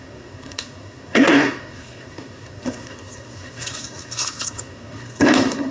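Scissors snipping thread and organza ribbon, with two loud sharp clacks, one about a second in and one near the end, and light ribbon rustling between them.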